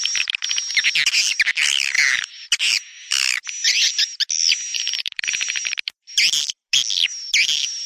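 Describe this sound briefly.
Swiftlet calling sound.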